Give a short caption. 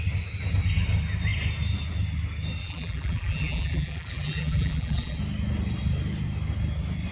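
Outdoor ambience.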